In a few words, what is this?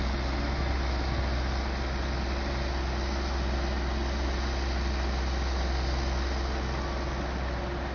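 diesel engine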